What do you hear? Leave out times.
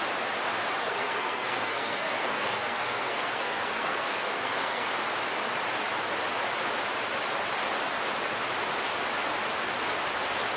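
Steady rush of glacial meltwater flowing over rocks, an even noise with no breaks or separate drips.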